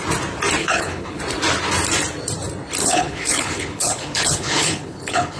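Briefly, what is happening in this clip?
A metal ladle stirring vermicelli in a metal kadai, scraping and tapping against the pan in scattered light clinks, about ten of them at an uneven pace.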